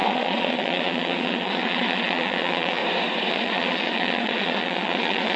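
Diesel-electric freight locomotive running past with its train, a steady engine drone mixed with rolling noise. Heard thin and hissy through an old film sound track.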